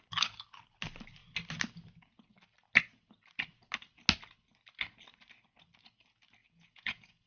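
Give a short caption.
Close-miked chewing of a sugar-coated chewy candy stick: wet mouth sounds and sharp little clicks in irregular bursts, with short pauses between them.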